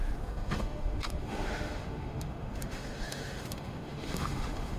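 Steady low rumble of wind and rough water below a dam spillway, with a few sharp clicks and knocks from fishing gear and the landing net against the metal boat.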